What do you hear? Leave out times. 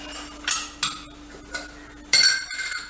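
Metal kitchen utensils clinking.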